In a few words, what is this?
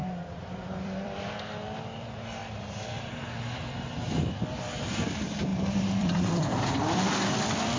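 rally car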